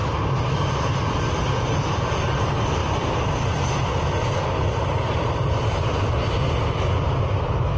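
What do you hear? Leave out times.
Airbus A320 jet engines spooling up to take-off thrust.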